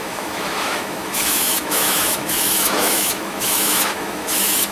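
Prevail aerosol spray gun hissing in several short bursts as it mists thinned green enamel onto a lantern font for the colour coat.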